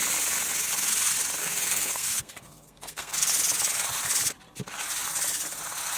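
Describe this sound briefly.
Fine-grit sandpaper rubbed by hand back and forth along a Honda CB250's bare metal fork leg to polish it.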